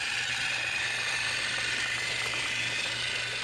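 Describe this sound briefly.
TrackMaster motorized toy train engine running along plastic track, its small geared motor whirring steadily with scattered sharp clicks from the wheels and track.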